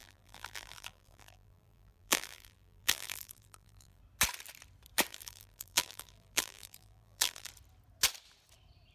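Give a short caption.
Hard plastic of a toy truck cracking and snapping as it is pried and broken apart by hand.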